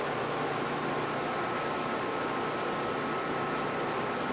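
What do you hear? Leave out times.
Steady drone of running plant machinery, pumps and boiler equipment: a broad rushing noise with a high whine and a low hum held over it.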